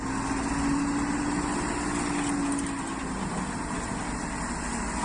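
Dump truck's diesel engine running steadily while its hydraulic hoist tips the loaded bed to unload soil. A steady hum sits over the engine noise and fades about three seconds in.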